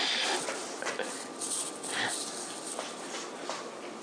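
A kitten scuffling inside a cardboard cereal box: a loud burst of cardboard rustling at the start, then scattered light scratches and taps on the cardboard.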